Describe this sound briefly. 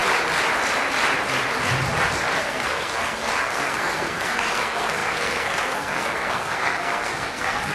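Sustained applause from a large concert-hall audience, many hands clapping at once.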